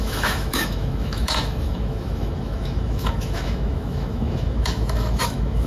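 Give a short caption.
Metal spoon clinking and scraping against a large metal pot and glass jars as mango pickle is spooned into the jars: scattered short clicks.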